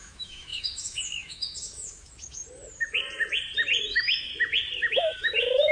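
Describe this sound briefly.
Songbirds singing quietly, several overlapping with chirps, sliding whistles and fast trills.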